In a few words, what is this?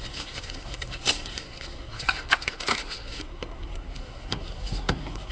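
hand tools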